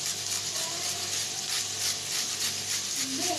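Garlic clove rasped against a perforated metal grater in short, even strokes about three a second, over sliced onions sizzling in olive oil in a frying pan, with a steady low hum underneath.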